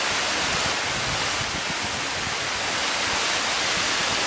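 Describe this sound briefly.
A waterfall pouring down a rock cliff and splashing onto the rocks at its foot: a loud, steady rushing of water.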